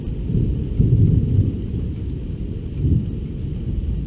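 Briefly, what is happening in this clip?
Thunder rumbling long and low.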